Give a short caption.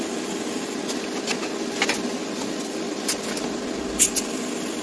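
A steady machine hum, with scattered clicks and clanks of metal being handled and clamped on a steel welding table.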